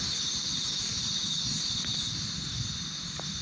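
Steady, high-pitched chorus of insects, a continuous buzzing drone, with two faint clicks partway through.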